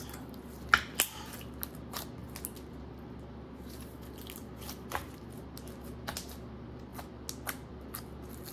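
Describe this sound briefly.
White slime being kneaded, pressed and squeezed by hand, giving off sharp sticky pops and clicks.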